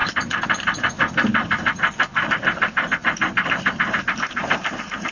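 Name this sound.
engine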